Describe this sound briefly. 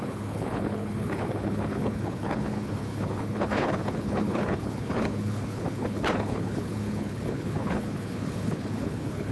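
Motor launch under way: its engine drones steadily, with water rushing in the wake and wind buffeting the microphone in irregular gusts.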